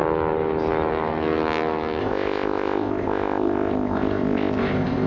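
Single-engine propeller aircraft flying by, its piston engine and propeller giving a loud, steady drone.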